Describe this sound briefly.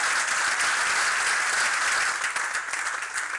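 Large seated audience applauding in a hall.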